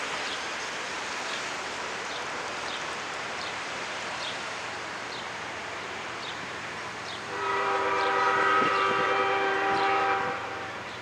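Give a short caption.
Diesel freight locomotive sounding its multi-tone air horn in repeated blasts as it approaches a grade crossing, one short and the rest long, with the steady rumble of the train between the blasts.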